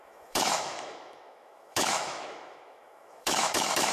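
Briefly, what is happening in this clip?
Beretta 92FS 9mm pistol firing ten shots.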